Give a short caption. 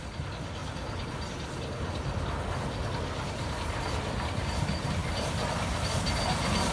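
Steam-hauled passenger train passing.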